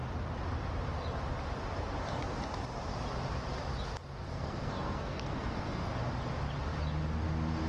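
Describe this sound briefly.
Steady road traffic noise.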